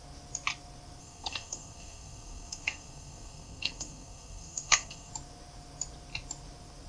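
Scattered, irregular clicks of a computer mouse and keyboard used at a desk, about a dozen in all, the loudest about four and a half seconds in, over a faint steady hum.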